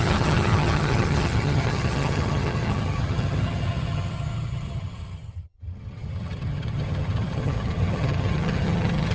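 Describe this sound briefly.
M4 High Speed Tractor's Waukesha six-cylinder gasoline engine running steadily under load as the tracked tractor drives across sand, a continuous low drone.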